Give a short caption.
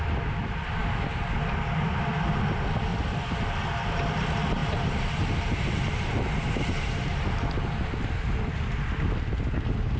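Wind buffeting a microphone carried at racing speed in a bicycle criterium: a steady rush with a rumbling low end.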